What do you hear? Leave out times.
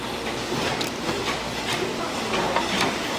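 Kitchen knife chopping green onion on a thick wooden cutting board.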